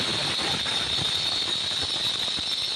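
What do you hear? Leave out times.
Electric mixer grinder running at full speed on whole black peppercorns: a steady high motor whine with a dense rattle of peppercorns striking the blade and jar.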